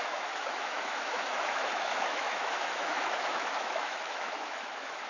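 Mountain creek rushing and cascading over rocks, a steady rush of water that fades in at the start.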